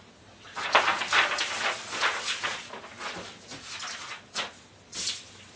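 Paper templates rustling and crinkling as they are handled, a string of short, uneven rustles starting about a second in.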